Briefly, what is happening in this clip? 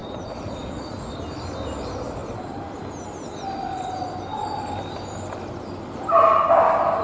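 Bark-like animal calls, several in quick succession, coming in bouts.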